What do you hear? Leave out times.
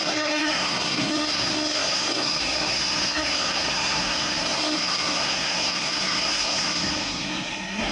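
Electric motor-driven machine running steadily with a whine that wavers slightly in pitch.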